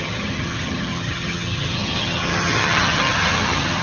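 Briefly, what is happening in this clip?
Scag Cheetah 61-inch zero-turn mower's 34-horsepower engine running steadily while mowing grass. It grows louder as the mower comes nearer.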